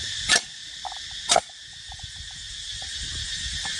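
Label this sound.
knife chopping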